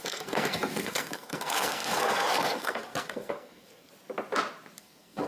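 Clear plastic blister packaging being handled and pulled out of its box: a busy run of crinkles and clicks for about three seconds, then a few separate clicks.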